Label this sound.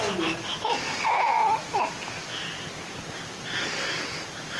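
baby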